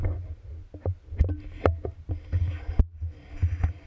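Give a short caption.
Irregular knocks and clatter over a low rumble, picked up by a camera mounted on a pogo stick as the stick is bounced and jolted.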